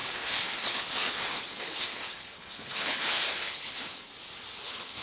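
Thin plastic wrapping rustling and crinkling as a compressed memory-foam block is pulled out of it, easing off near the end.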